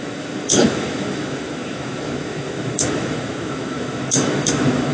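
Computer mouse clicking, four faint, sharp clicks at irregular intervals: one about a second in, one near the middle, and two close together near the end.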